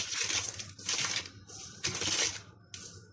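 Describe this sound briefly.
Pastry brush dabbing and sweeping an egg-and-nigella-seed wash onto raw simit dough rings, with the baking paper underneath rustling and crinkling.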